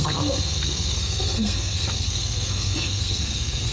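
Insects chirring in a steady, high-pitched chorus, with a few faint short knocks and sounds underneath.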